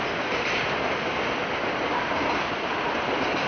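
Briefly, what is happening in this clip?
Freight train's container wagons rolling over the rails as the rear of the train passes and moves away: a steady rumble of wheels on track with a few faint clicks.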